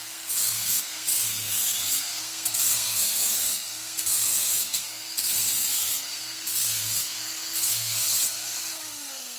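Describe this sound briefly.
Angle grinder running at full speed with a steady whine and heavy grinding hiss on a steel bolt held in a bench vise.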